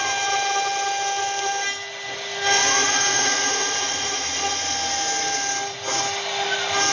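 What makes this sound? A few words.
CNC router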